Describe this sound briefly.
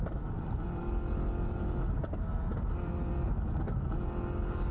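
Toyota Vios NCP150's four-cylinder engine breathing through a Kakimoto GT Box Hyper Rev muffler, heard from inside the cabin while driving.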